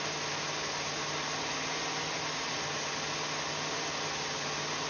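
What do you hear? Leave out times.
Freshly rebuilt engine running steadily on its first runs after a complete rebuild.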